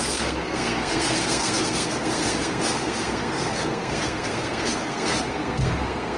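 A stack of paper kites with bamboo spars rustling and rubbing as it is handled and lifted, with a single dull bump about five and a half seconds in.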